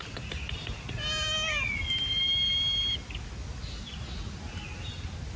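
A single drawn-out, meow-like animal cry of about two seconds. It jumps to a high, steady note before breaking off. A few light clicks come before it.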